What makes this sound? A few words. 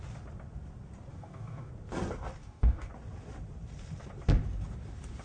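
thumps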